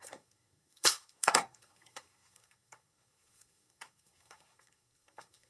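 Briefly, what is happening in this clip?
Cheap manual staple gun firing 3/8-inch staples through upholstery fabric into a wooden seat base.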